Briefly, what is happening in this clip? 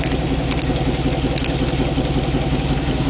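Old Land Rover engine idling steadily.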